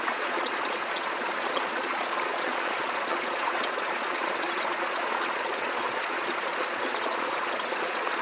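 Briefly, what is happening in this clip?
Small forest stream running over rocks in a little cascade.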